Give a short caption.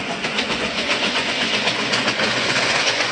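00 gauge model locomotive (Percy the Small Engine) running along the layout's track with its two coaches.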